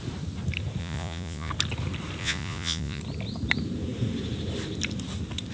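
Close chewing and mouth sounds of a person eating soft rice pudding from a spoon: quiet chewing with scattered small clicks and smacks.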